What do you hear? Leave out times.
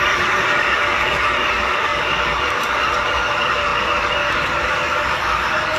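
HO scale model freight train of double-stack container well cars rolling past: a steady rolling noise of small metal wheels on the track, fading slightly.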